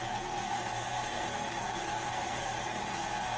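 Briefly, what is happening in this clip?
KitchenAid stand mixer running steadily, its flex-edge beater turning through thick brownie batter as the flour is mixed in.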